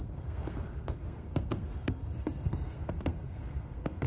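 Aerial fireworks shells bursting during a large display: about ten sharp bangs at irregular spacing over a steady low rumble.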